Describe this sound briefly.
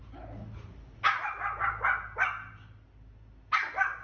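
Pomeranians barking in quick bursts.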